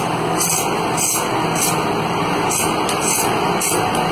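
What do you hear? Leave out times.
Scissors snipping through a fabric sock.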